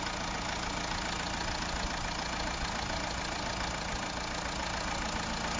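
Renault Scénic's F8T diesel engine idling steadily with a fast, even clatter. It runs without the 'fuf fuf' shudder, the sensor on its injection pump having just been replaced.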